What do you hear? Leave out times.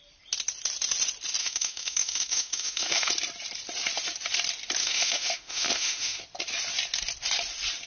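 Hands rubbing and turning pieces of raw fish in a metal bowl.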